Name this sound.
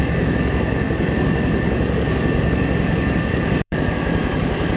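rice mill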